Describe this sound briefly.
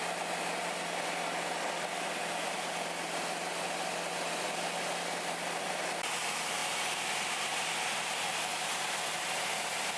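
Steady drone of a single-engine propeller airplane's piston engine and propeller heard inside the cabin in flight, mixed with rushing wind noise.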